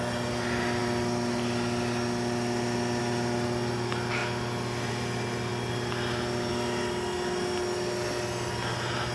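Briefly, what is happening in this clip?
Vectrax 6 x 18 inch surface grinder's three-phase spindle motor running with a steady hum.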